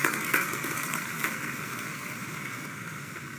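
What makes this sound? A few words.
crowd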